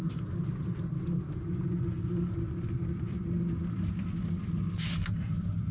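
A steady low engine rumble with a hum, with one short sharp rustle about five seconds in.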